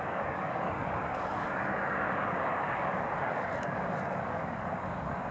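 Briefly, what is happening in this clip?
Steady rumble of distant vehicles.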